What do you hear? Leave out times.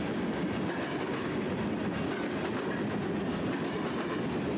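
Freight train of covered hopper cars rolling past at close range: steady rumble and clatter of steel wheels on the rails.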